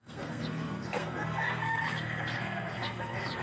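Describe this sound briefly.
Chickens in the background: a rooster crowing.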